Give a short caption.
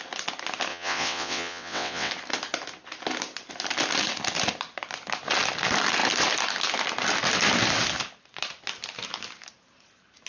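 Plastic sweet bag of nimm2 soft candies crinkling as hands squeeze and handle it, in long stretches with short pauses.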